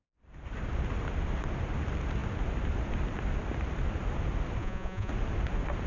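Steady hiss and low rumble of outdoor noise picked up by a trail camera's microphone, starting after a brief dropout, with a few faint ticks.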